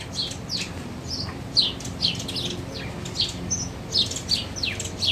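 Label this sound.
bird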